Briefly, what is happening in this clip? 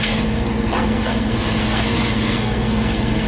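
Paper book pages being handled and turned.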